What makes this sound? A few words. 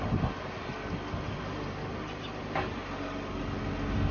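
excavator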